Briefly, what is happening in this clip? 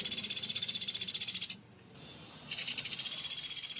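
Sunda pygmy woodpecker (pelatuk beras) calling.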